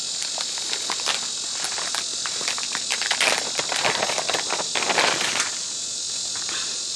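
A plastic packaging bag crinkling and rustling as it is pulled and torn open by hand, loudest in the middle, over a steady high drone of insects.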